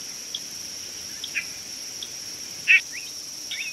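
Scattered short bird chirps and calls, the loudest about three seconds in and followed by a few quick gliding notes, over a steady high drone of insects.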